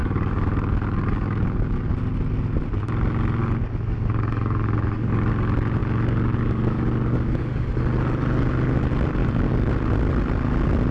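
Motorcycle engine running at a steady highway cruise, heard from the bike's own camera mic.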